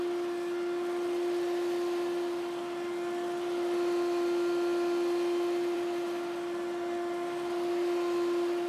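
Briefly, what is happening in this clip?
Vintage Fantom Thunder vacuum cleaner running with a steady motor whine over a rush of air.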